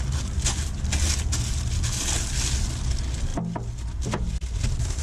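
Clear plastic wrapping crinkling and rustling as gloved hands pull it off a car amplifier, with crackles that thin out briefly about three and a half seconds in, over a steady low hum.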